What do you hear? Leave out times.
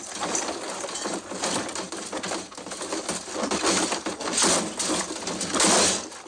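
Lamborghini Miura tumbling down a rocky mountainside.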